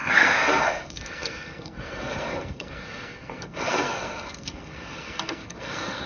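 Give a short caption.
A person breathing out hard close to the microphone.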